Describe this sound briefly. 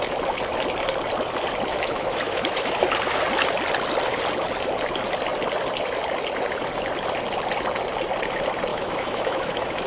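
Bathwater running and trickling steadily, an even wash of water noise with no breaks.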